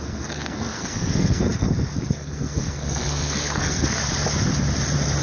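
Water rushing along the bow of a moving catamaran, with wind on the microphone and a steady low hum underneath. The rushing grows louder about two and a half seconds in.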